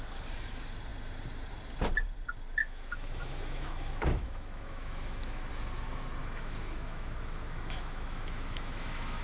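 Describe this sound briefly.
Scattered clicks and knocks from a Chery Tiggo 7 Pro's cargo area being handled, its retractable luggage cover included, over a steady low rumble.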